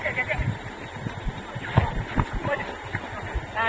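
Players' voices calling out on the pitch: short shouts just after the start and again near the end, with two dull knocks about two seconds in.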